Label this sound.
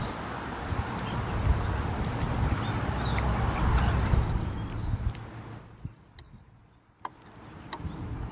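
birds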